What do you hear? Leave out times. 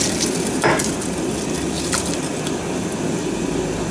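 Saucepan of water boiling on a gas stove, a steady bubbling hiss, with a handful of sharp knocks of the glass bowl and spatula against the pot as broccoli florets are tipped in and stirred.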